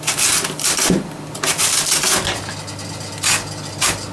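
Handheld cabbage shredder drawn back and forth over a head of white cabbage, its blades slicing off thin strips in a series of quick, crisp scraping strokes: several in the first two and a half seconds, then two more near the end.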